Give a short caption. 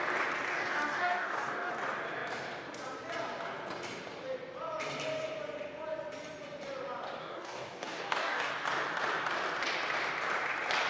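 Applause echoing in a large sports hall, coming in three long rounds that start suddenly, with a man's voice announcing between them.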